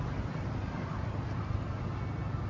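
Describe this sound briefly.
Ford Edge crossover's engine and exhaust running at low speed, heard from just behind the tailpipes.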